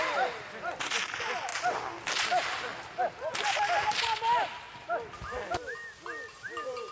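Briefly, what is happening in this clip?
Stockwhip cracks during a cattle muster.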